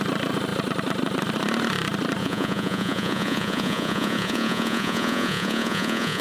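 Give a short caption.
Mini bike engine running steadily.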